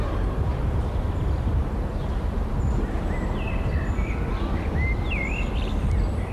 Paysage sonore du parc du Verney à Chambéry, au printemps.
France métropolitaine, France, 8 April 2019, 18:20